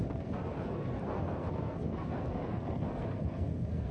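Heavy wind noise buffeting an action camera's built-in microphone at road speed, over the steady running of a CFMOTO 250NK motorcycle's single-cylinder engine.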